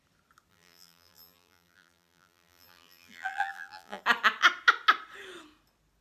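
A young woman laughing, a run of quick pulsed bursts that starts about two and a half seconds in and lasts about three seconds.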